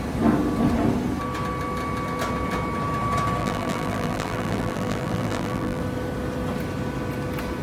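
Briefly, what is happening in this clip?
Horizontal hydraulic baler running.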